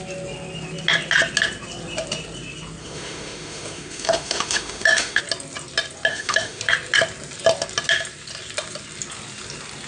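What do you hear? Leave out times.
Ground chili spice paste frying in a little hot oil in a nonstick frying pan, sizzling with irregular clusters of sharp pops and spatters.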